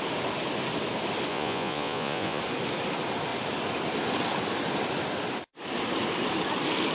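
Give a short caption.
Steady rushing of a fast, swollen river flowing past the bank.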